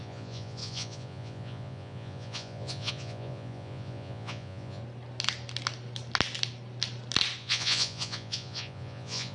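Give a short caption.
Cooked mud crab being broken apart by hand.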